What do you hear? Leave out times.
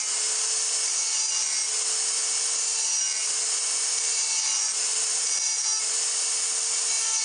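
Makita GD0600 die grinder running with a steady high whine as its bit grinds into the cast aluminium starter motor end case.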